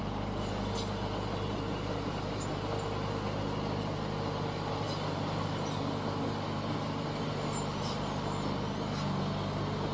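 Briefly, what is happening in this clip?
Heavy diesel engine of earthmoving machinery running steadily at a constant pitch, with a few faint sharp clicks.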